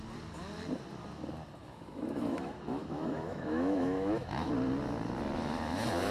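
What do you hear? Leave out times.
Honda motocross bike's engine revving up and down over and over as it accelerates and shifts gear through the corners and straights of a dirt track.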